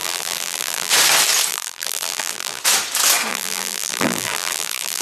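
Sealed plastic bags of LEGO bricks crinkling as they are slid out of the box and handled, with the loose plastic bricks clicking and rattling inside the bags.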